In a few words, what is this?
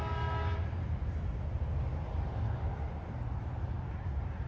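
train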